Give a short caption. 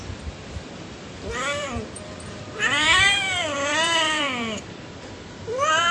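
Young orange tabby cat meowing repeatedly in protest while being handled.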